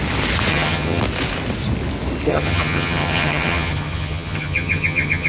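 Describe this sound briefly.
Outdoor bush ambience with a steady low rumble and scattered snaps and crackles of branches and leaves.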